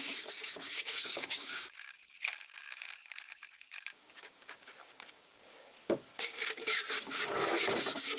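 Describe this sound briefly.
Abrasive rubbing back and forth inside a Panhard Dyna Z1 engine cylinder bore, in two bouts of quick strokes with quieter scraping between, smoothing out deep scratches left in the bore by a coarser abrasive.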